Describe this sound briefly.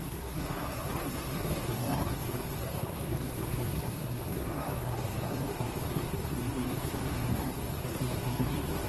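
Flux-cored wire-feed (MIG) arc welding on galvanized steel: the arc crackling and sizzling steadily as a long bead is run.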